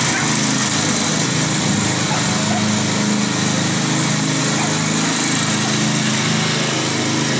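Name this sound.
riding mower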